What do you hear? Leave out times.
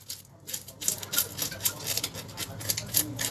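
A knife scraping the scales off a Nile tilapia on a wooden chopping block.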